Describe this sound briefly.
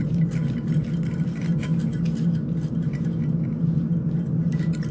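Small metal parts, screws and tools clinking and tapping on a workbench while an FPV drone's frame and prop guards are handled and fastened, in scattered clusters. A steady low hum runs underneath.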